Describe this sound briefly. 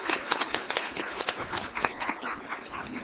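An audience applauding.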